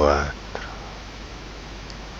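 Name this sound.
human voice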